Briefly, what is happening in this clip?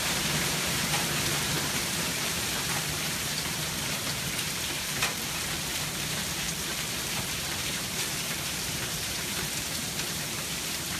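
Heavy rain pouring down steadily in a dense, even hiss, with a few sharp taps here and there.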